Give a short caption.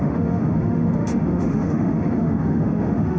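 Steady low rushing cabin noise of a jet airliner in cruise: engine and airflow noise heard from inside the passenger cabin, unchanging throughout.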